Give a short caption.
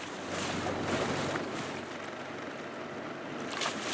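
Seawater washing and splashing against the side of a sport-fishing boat as a sailfish held by the bill thrashes at the hull, with wind on the microphone.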